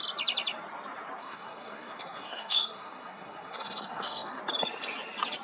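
Black-capped vireo singing: a series of short, varied phrases of rapid high notes, one every second or so, over a steady background hiss.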